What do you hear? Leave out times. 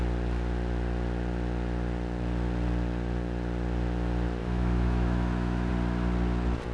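Steady electrical hum of several fixed tones.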